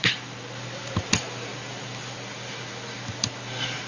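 Several sharp computer-mouse clicks, spaced out: one a quarter second in, a small cluster about a second later, and a pair near the end, advancing the lecture slides.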